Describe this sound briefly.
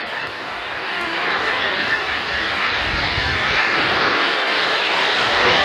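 The three turbofan engines of a McDonnell Douglas MD-11F freighter on final approach: a rushing jet noise with a high whine that slides slowly lower.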